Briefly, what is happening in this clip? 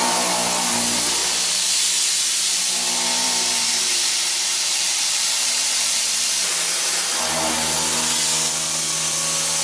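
CNC vertical machining center at work.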